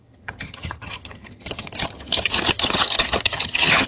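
Foil wrapper of a Panini Prizm football card pack being crinkled and torn open by hand. It starts faint with a few light clicks and builds to dense crinkling, loudest near the end.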